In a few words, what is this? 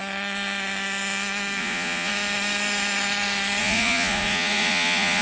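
nitro RC engine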